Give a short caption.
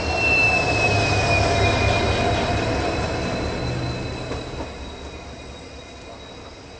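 EMD diesel locomotive hauling a passing express train past on the next track.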